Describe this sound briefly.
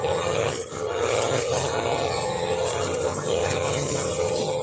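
Husqvarna 542RBS backpack brush cutter's two-stroke engine running at high speed while its nylon line cuts grass.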